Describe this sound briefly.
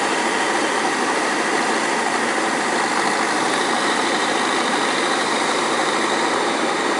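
Terex backhoe loader's diesel engine running steadily under light load.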